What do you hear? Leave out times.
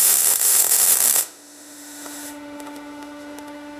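Electric welder laying short bursts of weld to fill holes and cracks in thin sheet steel.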